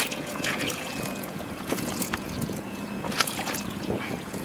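A hooked fish splashing at the surface as it is reeled in on a spinning rod and swung out of the water, with scattered sharp splashes over a steady rushing background.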